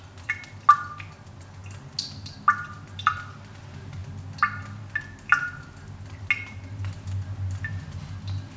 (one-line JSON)
{"title": "Chapel of the Chimes, Oakland, CA, USA - Chapel of the Chimes Fountain", "date": "2016-01-10 03:15:00", "description": "Recorded with a pair of DPA 4060s and a Marantz PMD661", "latitude": "37.83", "longitude": "-122.25", "altitude": "51", "timezone": "America/Los_Angeles"}